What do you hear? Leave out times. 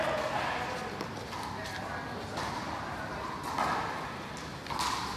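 A rubber ball being hit in a one-wall handball rally.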